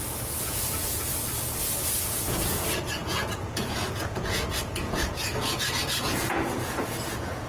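A grill brush scrubbing back and forth over the gas grill's grates in a steady, rhythmic scraping. A single sharp knock comes about two-thirds of the way through.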